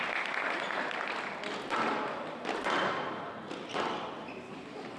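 Applause dying away, then a squash rally: the ball is struck by rackets and smacks off the walls in four sharp hits about a second apart.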